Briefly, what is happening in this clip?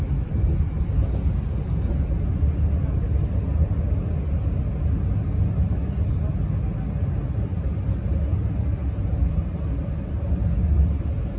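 Trenitalia Blues InterCity train running along the line, heard from inside the passenger cabin: a steady low rumble from the wheels and running gear, with a few faint ticks.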